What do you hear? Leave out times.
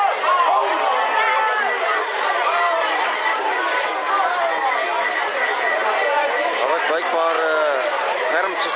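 Several people talking and calling out at once, overlapping voices with no single clear speaker, over a faint steady high tone.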